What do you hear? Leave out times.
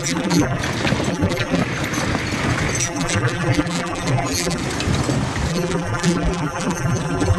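A team of two draft horses, a Suffolk Punch and a Percheron, walking steadily in harness on packed snow and ice, their hoofbeats clopping over the continuous scrape of the sled runners and the rattle of the harness and trace chains.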